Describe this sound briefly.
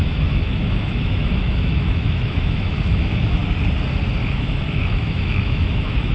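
Frogs calling after rain.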